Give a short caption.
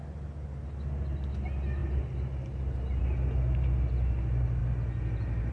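Metrolink EMD F125 diesel locomotive approaching from a distance: a low, steady engine rumble that grows louder.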